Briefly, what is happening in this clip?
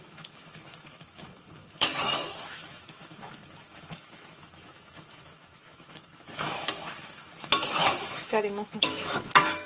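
A spatula stirring and scraping a thick, sticky jujube (ber) pickle around a metal pan while the contents sizzle.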